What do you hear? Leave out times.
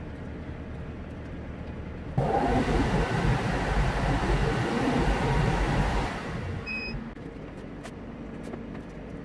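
Workshop machine noise.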